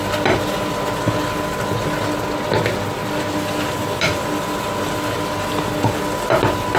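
Wooden spatulas stirring seafood and shallots in a frying pan that is faintly sizzling, with a few sharp taps of wood against the pan, most of them near the end. A faint steady hum runs underneath.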